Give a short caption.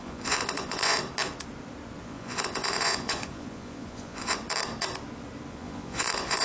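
Steel dental pick scraping along a steel scale on an aluminium beam, scribing a load line.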